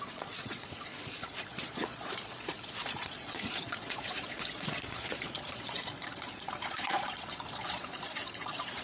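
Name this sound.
stream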